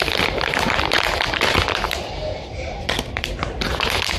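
Packaging of a small magnetic razor holder being crinkled and torn open by hand: irregular crackles and rustles, busy for the first two seconds, quieter for a moment, then busy again from about three seconds in.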